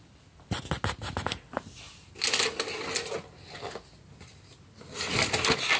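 Close rustling and scratching handling noise, with a quick string of small clicks about half a second in and louder scratching and clicks near the end.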